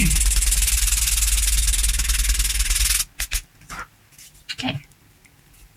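Sandpaper on a flat sanding tool rasping steadily against the edge of a small 3D-printed plastic piece, stopping abruptly about three seconds in. A few faint clicks of handling follow.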